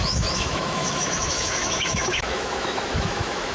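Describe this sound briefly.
Forest ambience with wild birds calling.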